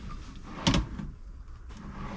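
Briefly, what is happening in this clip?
A small cabinet drawer beside an RV bed being pulled open by hand.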